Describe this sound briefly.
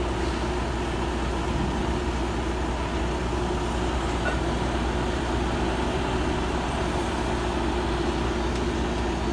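Bobcat compact track loader's diesel engine running steadily.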